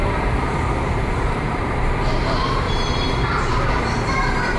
Pingtung Station, Pingtung City - In the station lobby
In the station lobby